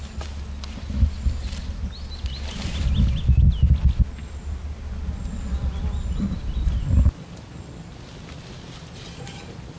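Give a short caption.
Liquid being poured and trickling into a pot over a campfire.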